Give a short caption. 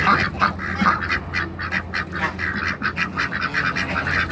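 Domestic ducks quacking and calling over and over, many short calls overlapping, with a low steady hum underneath.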